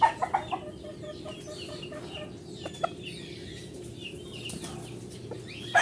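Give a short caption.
Roosters crowing.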